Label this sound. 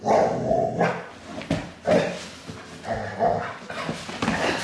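dog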